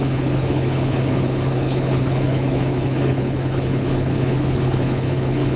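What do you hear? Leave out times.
Pilatus PC-6 Porter's turboprop engine and propeller droning steadily, heard inside the cabin.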